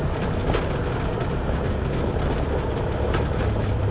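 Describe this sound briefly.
Honda Talon 1000X-4 side-by-side's parallel-twin engine running under way, its steady low note shifting a few times with the throttle over a constant rush of tyre and wind noise.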